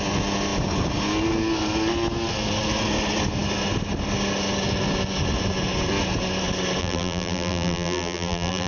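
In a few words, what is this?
ATV engine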